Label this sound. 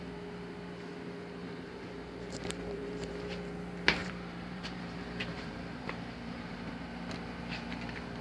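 model train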